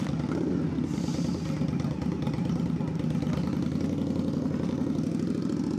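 A motor vehicle's engine running steadily at a street intersection, a low, even drone with no speech over it.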